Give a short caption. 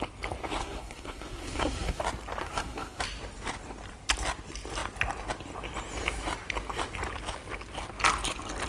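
Close-miked chewing and crunching by several people eating leaf wraps of fresh lettuce and perilla leaves with rice and duck bulgogi, with many short, irregular crunches and clicks.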